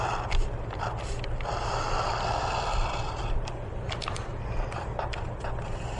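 Pencil scratching faintly over graphite tracing paper as it traces lines, in strokes of about a second with small ticks between, over the steady low hum of an overhead fan.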